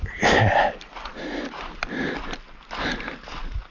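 A hiker's footsteps scuffing on a rocky dirt trail at walking pace, with a short vocal breath about half a second in.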